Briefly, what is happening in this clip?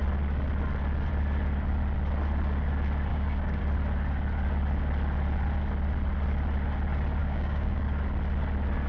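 Zetor 7011 tractor's four-cylinder diesel engine running steadily while driving, heard from inside the cab as a constant low drone.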